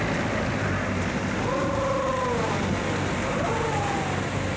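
Tour boat's engine humming steadily under the rush of fast, turbulent river water below a large waterfall. A faint voice comes through briefly around the middle.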